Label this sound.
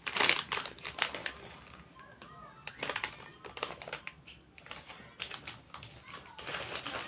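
snack packet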